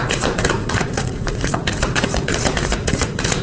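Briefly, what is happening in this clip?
A deck of tarot cards being shuffled by hand: a dense run of irregular flicks and clicks.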